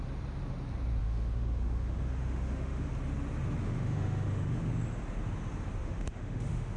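Road traffic on a busy city street: a steady low rumble of passing cars and buses.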